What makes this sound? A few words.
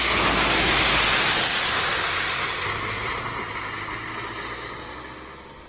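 van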